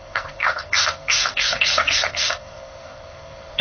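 Fine-mist pump spray bottle of setting spray being pumped at the face: a quick run of about eight short hissing spritzes over the first two and a half seconds.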